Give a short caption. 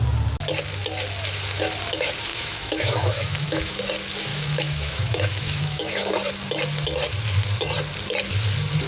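Chopped onion, green chilli, carrot and capsicum sizzling in a little hot oil in a metal wok while a metal spatula stirs them, scraping and clicking against the pan.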